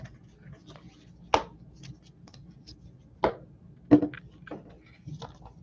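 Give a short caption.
Baseball cards being handled and flipped through by hand: scattered light clicks and taps of card stock and plastic card holders, at irregular intervals, with a few short rustles.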